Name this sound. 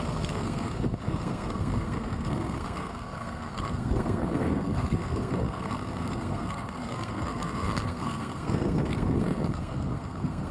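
wind noise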